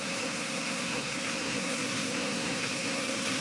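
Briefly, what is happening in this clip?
Contador 2 seed counter running as it counts seeds into a bag.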